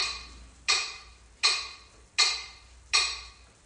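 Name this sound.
metronome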